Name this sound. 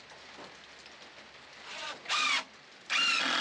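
power drill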